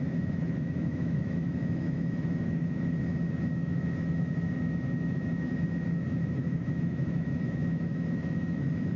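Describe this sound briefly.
Helicopter cabin noise in flight: a steady dense drone with a constant high whine.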